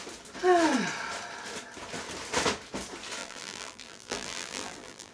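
Plastic wrapping rustling and crinkling as a photo print is unwrapped and handled, with scattered clicks, a sharp one about two and a half seconds in. About half a second in, a brief vocal sound falls in pitch.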